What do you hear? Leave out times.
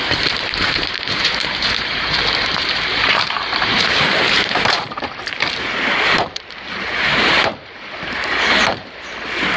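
Shallow river running over a stony riffle, a steady rush of water.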